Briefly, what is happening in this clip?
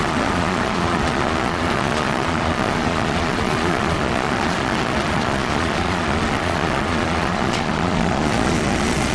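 Interior of a 1990 Flxible Metro bus underway: its Detroit Diesel 6V92 two-stroke V6 diesel running at a steady drone with a constant hum, over road rumble and a few light body rattles.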